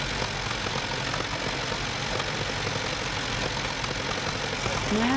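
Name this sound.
tractor engine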